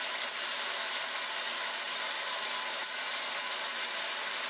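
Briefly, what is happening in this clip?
A 1968 Kenmore top-loading washing machine agitating a load of laundry in water: a steady mechanical running sound with water swishing in the tub.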